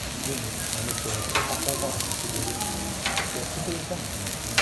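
A block of wagyu beef searing on a steel teppanyaki griddle: a steady sizzle of fat and juices spitting on the hot plate, with three sharper pops at roughly even intervals.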